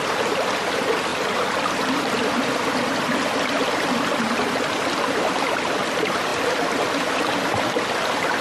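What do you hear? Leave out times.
Shallow rocky stream running steadily over stones, an even rush of flowing water.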